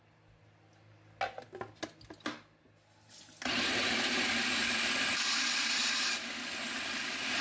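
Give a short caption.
Knocks and clicks as the food processor's bowl and lid are handled and fitted.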